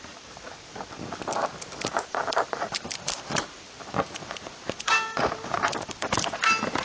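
Laptop battery pack being unlatched and pulled out of the laptop's underside: a run of irregular plastic clicks and knocks, with two louder clacks that ring briefly, about five and six and a half seconds in.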